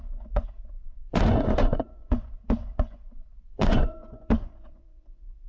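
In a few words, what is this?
shotgun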